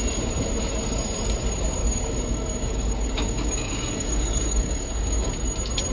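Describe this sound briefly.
Long train of Drax biomass hopper wagons rolling past, wheels rumbling on the rails with a thin high squeal and scattered short squeaks, growing gradually quieter.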